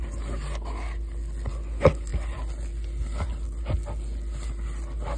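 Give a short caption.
A hand kneading and squishing a lump of sticky dough bait in a bowl, scraping it against the bowl's side, with scattered sharp clicks.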